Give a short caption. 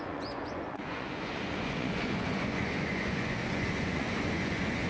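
N700-series Tokaido Shinkansen trains passing at high speed on a viaduct.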